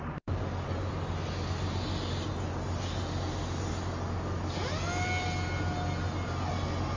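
Steady low drone of shipboard machinery, with a short rising whine about four and a half seconds in that then holds its pitch for a moment.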